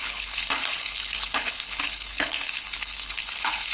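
Mashed boiled potatoes sizzling in hot oil in a kadai while a spatula stirs them, with a steady frying hiss and several sharp knocks and scrapes of the spatula against the pan.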